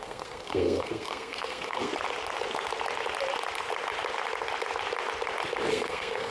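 Audience applauding: many hands clapping at once, swelling about half a second in and then holding steady.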